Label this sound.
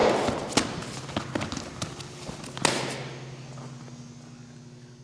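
impacts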